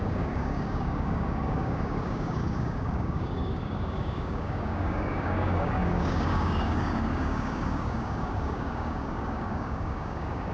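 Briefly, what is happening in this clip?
Steady road traffic noise from vehicles passing on a busy road.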